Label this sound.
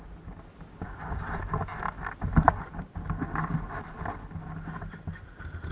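ATV engine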